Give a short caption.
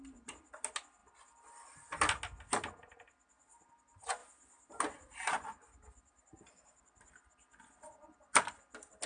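Handling noise from the opened CRT TV: several sharp knocks and clicks at irregular intervals, with some rubbing, as its wires and circuit board are moved by hand.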